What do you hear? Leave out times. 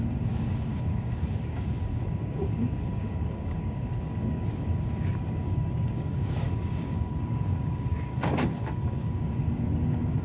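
Cabin noise inside an Iveco Daily route minibus on the move: steady engine and road rumble with a faint, steady high whine.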